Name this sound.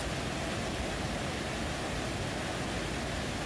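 rushing noise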